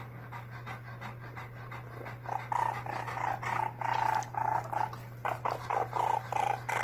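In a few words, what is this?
raccoon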